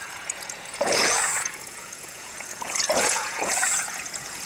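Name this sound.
scuba regulator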